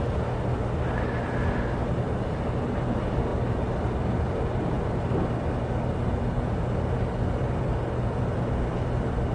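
Steady low hum with a faint hiss of background noise, no speech, and a brief faint high tone about one and a half seconds in.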